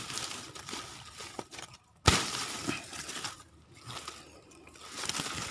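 Dry pineapple leaves and stalks rustling and crackling as they are handled and pushed through, with a sudden sharp crack about two seconds in.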